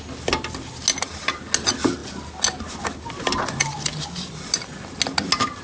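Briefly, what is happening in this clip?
Metal spanner clinking and ticking against bolts on a tractor's hydraulic housing: irregular small metallic taps and clicks.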